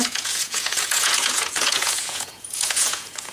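Paper crinkling and rustling as the layered pages of a handmade journal are turned and handled, with many small irregular crackles and a brief lull about two seconds in.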